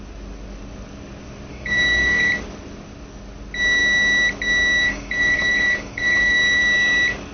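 Multimeter continuity beeper giving six bursts of a steady high-pitched beep, of uneven length, starting about one and a half seconds in. Each beep sounds as the probes make contact across the drone's motor-wire and LED pads, showing that the path is connected.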